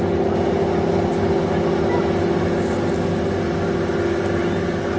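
A boat engine running steadily: a constant drone with a strong, unchanging hum and no change in speed.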